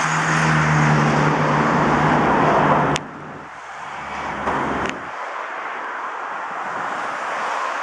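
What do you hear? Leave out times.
A motor vehicle's engine running close by over steady rushing wind and road noise.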